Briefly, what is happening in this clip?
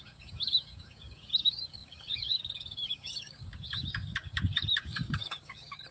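Lesser whistling ducks calling.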